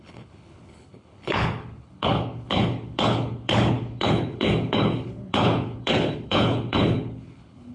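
About a dozen sharp hammer blows on a steel rod or punch held against a Tullu water pump's cast-iron housing, roughly two a second. Each blow rings briefly, as metal on metal does, while the pump's shaft seal is being worked on.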